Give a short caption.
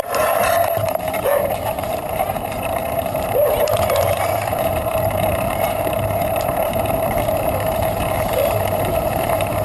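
Bicycle riding heard through a ride-mounted action camera: a steady, muffled rolling and wind rumble with a constant hum, and scattered sharp knocks from bumps in the road.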